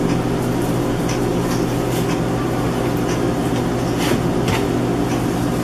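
Hands working seasoning onto raw chicken legs in a metal baking pan: faint scattered ticks and soft squishing, over a steady low hum in the room.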